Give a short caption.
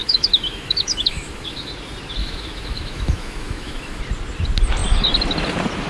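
A songbird singing two long, high, warbling phrases with a pause between them.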